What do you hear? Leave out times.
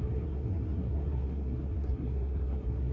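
Cabin noise of an ATR twin-turboprop airliner rolling along the runway after touchdown: a loud, steady low rumble of engines, propellers and wheels.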